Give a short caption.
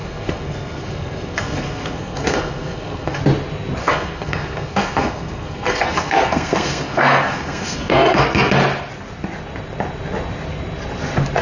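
Card boxes and booklets being handled and packed into a cardboard box on a wooden table.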